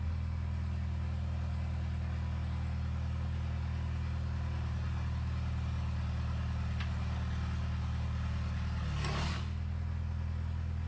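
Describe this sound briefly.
Komatsu PC60-5 excavator's freshly rebuilt diesel engine running steadily.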